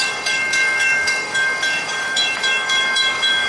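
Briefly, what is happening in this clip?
Railroad crossing warning bell ringing in rapid, even strokes over a constant ringing tone, sounding because a train is standing on the crossing.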